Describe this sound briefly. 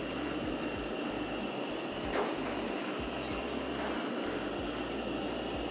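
Butane kitchen torch burning steadily with a rushing hiss as its flame plays on hickory wood chips to light them.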